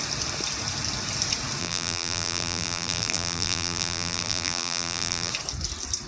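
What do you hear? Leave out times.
Water cascading over a gas grill's lid and front panel and splashing onto the concrete below, a steady patter with small drip ticks.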